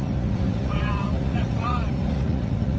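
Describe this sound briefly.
Steady drone of a pickup truck cruising at highway speed, heard from inside the cab: engine and road noise, with the truck hauling a load and pulling a trailer.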